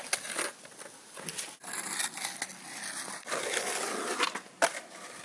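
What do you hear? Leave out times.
Skateboard wheels rolling over concrete, broken by many sharp clacks and bangs of the board hitting the ground.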